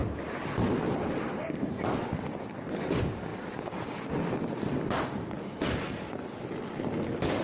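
Fireworks going off: about seven sharp bangs at uneven intervals, some less than a second apart and others two seconds apart, over a constant noisy background.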